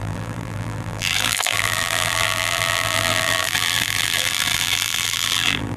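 Electric drive motor and gearing of a rusted-steel kinetic sculpture whirring for about four and a half seconds as it swings the spiked jaws shut and open again, starting about a second in with a sharp click, its note changing partway through, and cutting off near the end.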